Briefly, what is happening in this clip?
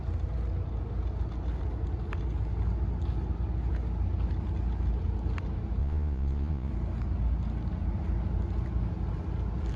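Wind buffeting the microphone as a steady low rumble, with a few faint clicks scattered through.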